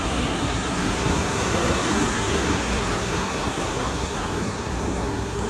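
South Western Railway Class 450 Desiro electric multiple unit at the platform, a steady hum and hiss of its onboard equipment with a faint steady whine.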